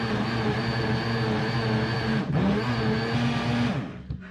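Hamilton Beach single-serve blender running, with a steady motor whine, as the jar is pressed down to blend a milk, banana and avocado smoothie. It cuts out briefly about two and a half seconds in, spins back up, and stops near the end.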